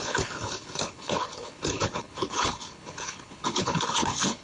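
Irregular light scrapes and clicks of cardboard packaging being handled as a tablet box and its insert are pushed about, with something that won't fit being forced into the box.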